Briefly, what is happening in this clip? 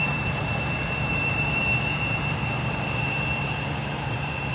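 New Holland Clayson combine harvester running as it moves off: a steady engine drone with a high, steady whine over it, growing slightly quieter as the machine pulls away.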